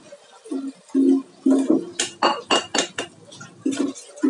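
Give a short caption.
A cooking utensil clinking and scraping against a plate and a metal cooking pot as shredded chicken is scraped into the pot and stirred.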